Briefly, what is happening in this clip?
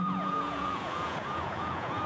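Police sirens on Carabinieri Alfa Romeo 156 patrol cars.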